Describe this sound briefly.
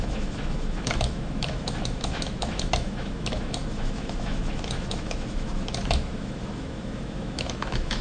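Irregular, fairly quiet clicking and tapping of a computer keyboard, many keypresses in quick, uneven succession, over a steady low hum.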